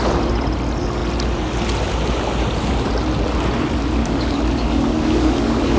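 Steady seaside ambience: a low rumble and soft hiss of wind and water with a faint steady hum underneath, and a brief low bump at the very start.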